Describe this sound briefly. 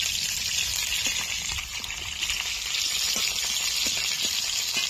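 Hot oil sizzling steadily in a metal kadai as fried phasa fish pieces are lifted out with a spatula, with a few faint clicks of the spatula against the pan.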